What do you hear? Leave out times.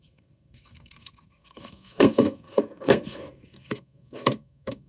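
Computer mouse being clicked and handled: runs of sharp, rapid button clicks in several bursts, mixed with knocks and rattles as the mouse is picked up and turned over.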